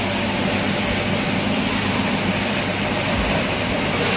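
Steady machine noise in a car paint workshop: an even hiss with a low hum underneath.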